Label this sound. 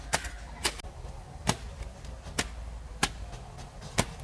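hoe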